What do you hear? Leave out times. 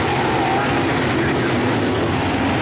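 Dirt late model race cars' V8 engines running at racing speed in a pack: a loud, steady drone whose pitch wavers up and down as the cars power through the turns.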